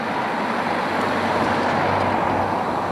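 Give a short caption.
A car driving past on the road.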